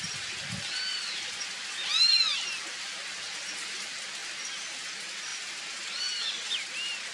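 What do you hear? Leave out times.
Steady rain falling on a river's surface and the riverside trees.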